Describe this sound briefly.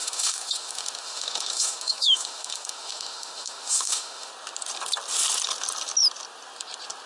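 Small songbirds giving many short, high chirps, mixed with frequent light ticks and taps throughout.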